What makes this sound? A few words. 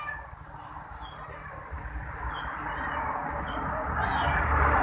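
cat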